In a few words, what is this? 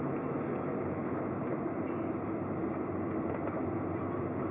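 car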